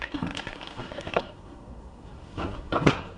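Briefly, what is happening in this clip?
Spray-foam gun sealing gaps in wall framing: scattered clicks and knocks of the gun and handling, with stretches of hiss as foam is dispensed.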